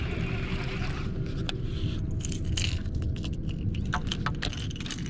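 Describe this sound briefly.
Irregular clicks, knocks and rattles of fishing rods and tackle being handled on a bass boat's deck.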